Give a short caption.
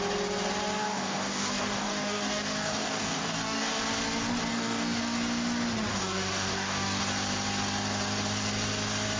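Alfa Romeo 1750 GTV's twin-cam four-cylinder engine under race load, heard from inside the cabin.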